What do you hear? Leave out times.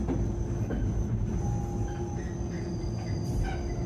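JR 103 series electric train (motor car KuMoHa 103-3509) heard from on board running on the rails: a steady low rumble of wheels and traction gear.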